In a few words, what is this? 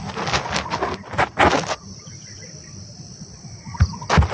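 birds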